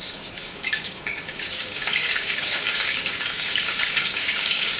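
Chopped green chillies and curry leaves sizzling in well-heated cooking oil in a pot, the sizzle growing louder about one and a half seconds in and then running steadily.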